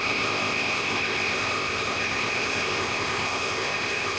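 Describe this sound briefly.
Electric countertop blender switched on, its motor running steadily as it blends a banana milkshake.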